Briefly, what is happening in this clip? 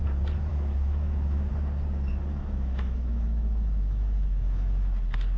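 Car engine running at low speed on a dirt road, heard from a camera on the roof, with a few short sharp ticks.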